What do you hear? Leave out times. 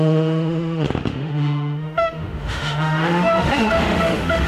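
Rally cars' engines being driven hard past the roadside, one after another, with revs rising and dropping through gear changes and throttle lifts. A few sharp pops cut through the engine sound.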